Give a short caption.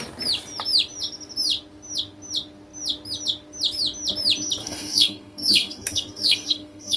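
Domestic chicks peeping.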